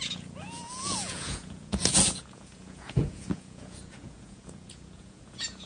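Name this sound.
kitten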